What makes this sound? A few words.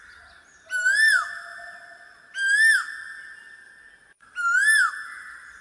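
whistle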